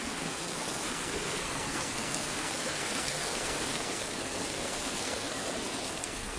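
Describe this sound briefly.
A shallow mountain stream rushing over rocks in a steady wash of water.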